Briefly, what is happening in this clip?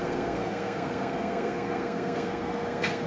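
Electric commuter train running, heard from just behind the cab: a steady wheel-on-rail rumble with a held hum of a few tones from the traction equipment, and an occasional single click from the wheels.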